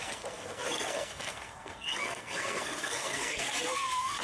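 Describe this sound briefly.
Electric R/C monster truck motors whining, rising and falling in pitch as the throttle is worked, over a background of spectators' voices.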